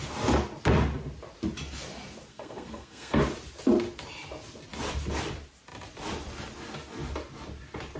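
Knocks and bumps on a bathroom vanity cabinet as it is handled at its base: one sharp knock about half a second in, the loudest, then two more close together about three seconds in, with quieter handling noises between.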